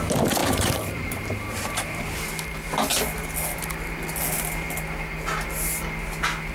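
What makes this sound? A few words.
handling noise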